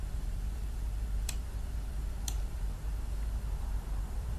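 Computer mouse clicking: a few single clicks about a second apart, then two in quick succession near the end, over a steady low hum.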